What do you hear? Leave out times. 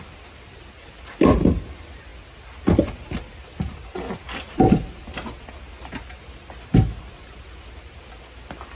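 Heavy blows of a splitting tool striking hardwood firewood: about eight sharp thunks at uneven intervals.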